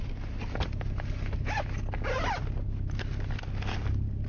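A fabric duffel bag being rummaged through: rustling cloth and a zipper, most busily about two seconds in, over a steady low hum.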